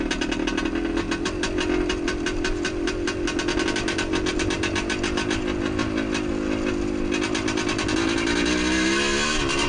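1978 Yamaha DT400E's single-cylinder two-stroke engine running steadily while the bike is ridden, the revs climbing about a second and a half before the end and then dropping.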